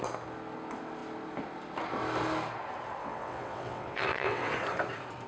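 Metal muffin pan knocking onto a wall oven's wire rack as it is slid in, one loud clank with a short ring about three and a half seconds in, after a lighter click near the start. A steady hum runs underneath, from the oven's convection fan.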